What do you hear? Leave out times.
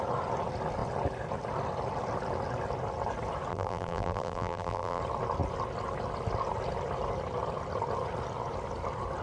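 Steady running and trickling water from an aquarium's circulation.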